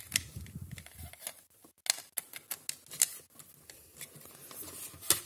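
Small plastic clicks and knocks as a Raspberry Pi's black plastic case is handled and set down beside a router, its plugged-in cables shifting, with low rubbing from the hands early on.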